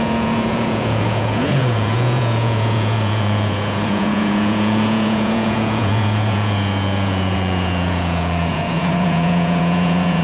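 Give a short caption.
Yamaha Tracer 9 GT's 890 cc inline-three engine under way, its pitch rising and falling several times with the throttle, over a steady rush of wind and road noise.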